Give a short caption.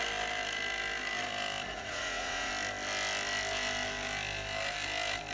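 Bedini-style pulse motor with a 3D-printed magnet rotor spinning at about 3,200 RPM, making a loud, steady mechanical racket with a high whine. The noise's cause is not yet known to the builder.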